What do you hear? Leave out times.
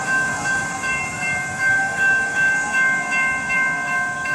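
Grade-crossing warning bells ring in a steady, pulsing ding as two light-rail trains, a Siemens P2000 and a Nippon Sharyo car, pass each other through the crossing.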